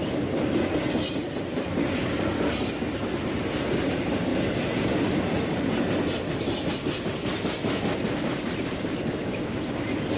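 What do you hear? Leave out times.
Triple Crown RoadRailer trailers rolling past on their rail bogies: a loud, steady rumble and clatter of steel wheels on rail, with short high-pitched wheel squeals now and then.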